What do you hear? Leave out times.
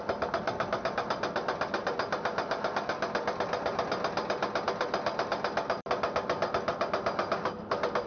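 Excavator-mounted hydraulic rock breaker hammering its chisel into rock: rapid, evenly spaced blows in a steady run, broken by a few brief pauses.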